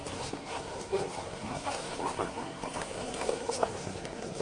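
Great Dane mix puppy panting faintly and licking at a hand, with small wet clicks.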